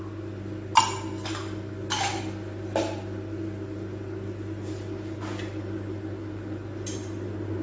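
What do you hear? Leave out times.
A steel spoon clinking against a steel cup and the kadai as ghee is spooned into the pan.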